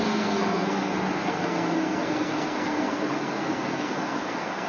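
Interior running sound of a Mitsubishi Fuso Aero Midi MK (KK-MK23HM) non-step route bus, with diesel engine and drivetrain hum over road noise. The hum falls in pitch and the sound eases off as the bus slows.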